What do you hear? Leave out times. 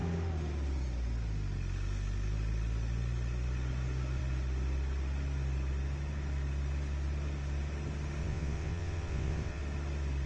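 Four-wheel-drive vehicle's engine running steadily as it drives slowly along a rough dirt track.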